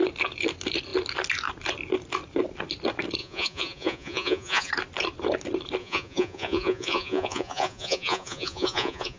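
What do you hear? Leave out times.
Close-miked eating sounds of spicy braised seafood: shell-on shrimp and octopus chewed in quick, crunchy, wet bites.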